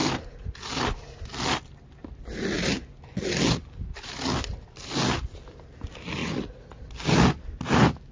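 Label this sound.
snow brush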